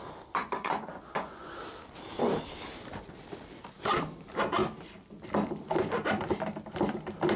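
Scooter front fork and steering-head parts being fitted by hand: a run of short metallic clicks, knocks and scrapes, busier in the second half.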